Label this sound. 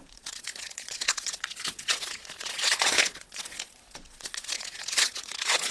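card pack wrapper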